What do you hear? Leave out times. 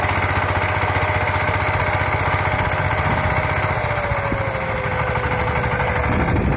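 Two-wheel walking tractor (power tiller) engine running steadily while it tills and furrows soil.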